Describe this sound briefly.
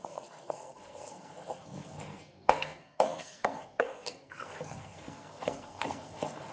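Fingers stirring and squelching a thick gram-flour and semolina batter in a stainless steel bowl.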